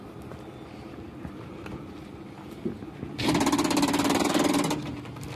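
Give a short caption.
Truck engine idling steadily.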